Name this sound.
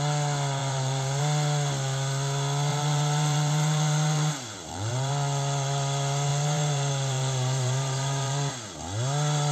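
chainsaw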